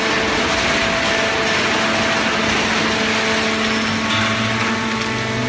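Fully automatic horizontal hydraulic waste-paper baler running, with a steady mechanical hiss and several held hum tones. A deeper hum joins about four seconds in.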